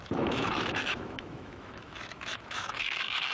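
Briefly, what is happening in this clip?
Two sudden bursts of noise.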